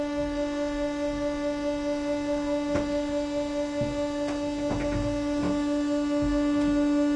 Sound Room In Marjaniemi, Hailuoto, Finnland - line tilt installation 04
Hailuoto, Finland